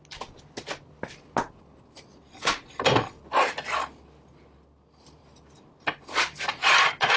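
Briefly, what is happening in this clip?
Cast-iron and steel parts of an early-1900s W.F. & John Barnes No. 5 velocipede lathe being handled and fitted by hand: scattered metal clinks and knocks.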